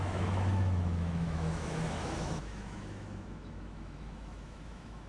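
Vehicle engine hum and road noise heard from inside a moving car, louder for the first two and a half seconds, then dropping suddenly to a quieter, even cabin rumble.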